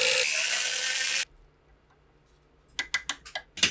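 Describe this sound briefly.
Metal clicks and taps as a rusty SVT-40 trigger group is worked apart with pliers.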